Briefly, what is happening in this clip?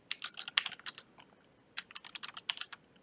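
Typing on a computer keyboard: quick irregular runs of key clicks.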